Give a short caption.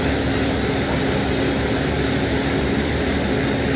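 Heavy diesel engines of crane trucks running steadily at close range.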